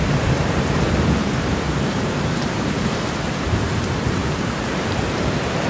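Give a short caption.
Steady rain falling, with low rumbles of thunder that swell and fade several times.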